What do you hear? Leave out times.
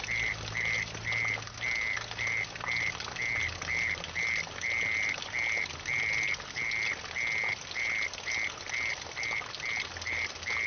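Mole cricket (orong-orong) singing a steady, evenly pulsed trill, over water trickling and splashing into a shallow puddle.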